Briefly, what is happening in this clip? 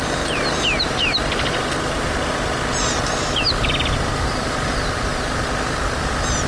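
Birds calling again and again with short high chirps and quick downward whistles, over the steady low hum of an idling vehicle engine.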